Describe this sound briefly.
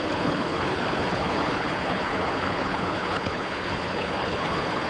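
Steady rumble and rushing noise of a car moving slowly, heard from inside, with a faint steady high tone running under it.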